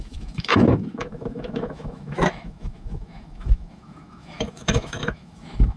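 Metal parts and hand tools being handled on a workbench while working on a hydraulic drive pump: scattered clinks and clicks with a few sharper knocks, the loudest about half a second in.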